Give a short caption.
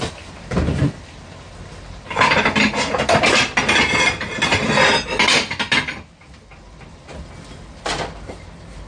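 Kitchenware clinking and clattering: a few single knocks.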